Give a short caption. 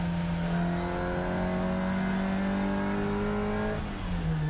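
Racing car engine heard from inside the cockpit while lapping a circuit, held at a nearly steady high pitch for long stretches.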